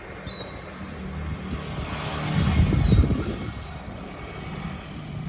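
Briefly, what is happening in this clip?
Road traffic: a steady low engine hum.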